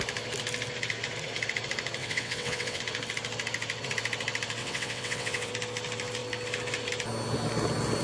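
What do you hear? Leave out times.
Vacuum cleaner running steadily as its hose and bristle brush tool suck up crunchy debris from carpet, with constant crackling and rattling of bits drawn into the hose.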